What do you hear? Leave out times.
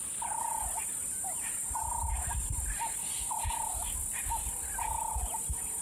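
Bush ambience: a steady high-pitched insect drone.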